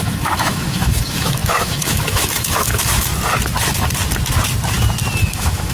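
Hoofbeats of a ridden Thoroughbred horse moving over arena sand, a few soft, uneven strikes a second over a steady low rumble.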